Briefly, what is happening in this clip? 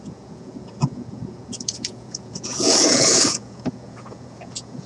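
Small clicks and scratches of fingers and pliers working at an old paper capacitor's casing.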